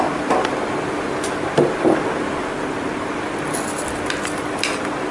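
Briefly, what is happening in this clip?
Steel spoon knocking and clinking against a bowl and the rim of a glass jar as chopped fruit is spooned in: about five short knocks.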